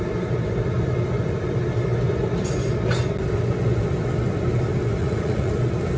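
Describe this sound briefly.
Steady low rumble of a stainless pot of water heating and boiling hard on an induction cooktop, with a few sharp clicks and clinks against the pot.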